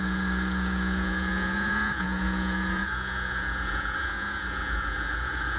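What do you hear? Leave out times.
Sport bike's engine running hard at high revs, heard from on board with a steady low rush of wind on the microphone.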